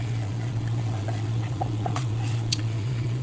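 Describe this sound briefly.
Small cardboard product box being opened and handled: soft scraping with a few short sharp taps and clicks, over a steady low hum.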